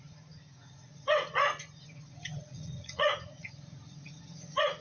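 A dog barking nearby: a quick double bark, then two single barks about a second and a half apart.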